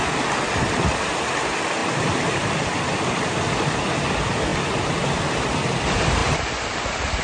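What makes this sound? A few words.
stream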